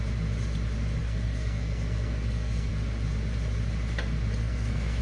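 Steady low hum, with a faint single click about four seconds in.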